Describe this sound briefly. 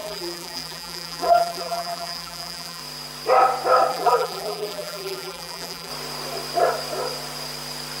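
Dog barking in irregular bouts: a single bark, a quick run of three, another single bark.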